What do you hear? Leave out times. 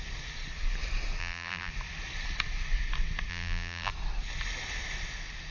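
Wind buffeting the camera microphone in a steady low rumble, with small waves lapping on a sand and shell beach and scattered light clicks.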